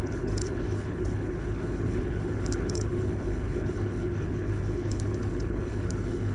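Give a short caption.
Ferry's engines droning steadily with a deep hum, over the rush of water past the hull and brief hisses of spray or wind.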